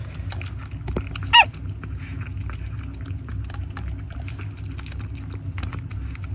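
Chihuahua puppy eating from a bowl: faint chewing and small clicks over a low steady hum, with one brief high squeak about one and a half seconds in.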